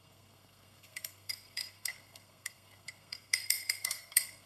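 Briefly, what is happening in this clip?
A utensil tapping against a container as ground spice is knocked out onto a pan of cheese sauce.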